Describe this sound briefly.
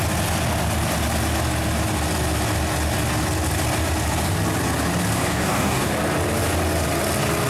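Several monster truck engines running loud, a low steady drone that shifts in pitch now and then as the trucks roll out and are throttled up and down.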